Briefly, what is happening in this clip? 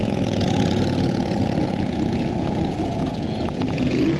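Several motorcycle engines running as a group pulls away and rides off, the engine notes rising and falling as the bikes accelerate and shift.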